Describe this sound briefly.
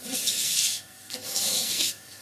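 A paintbrush rubbing across paper: three short scratchy strokes.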